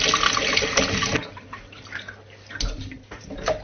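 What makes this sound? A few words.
knife, water tap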